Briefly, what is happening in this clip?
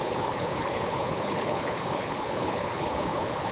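River rapid: water rushing and splashing steadily over and between boulders.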